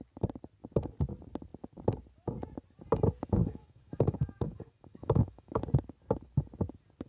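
Indistinct voices of people talking close by, in irregular short bursts with no clear words.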